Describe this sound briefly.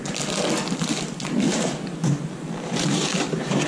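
Crumpled packing paper crinkling and rustling, with cardboard and foam rubbing and light knocks, coming on and off as things are handled inside a shipping box.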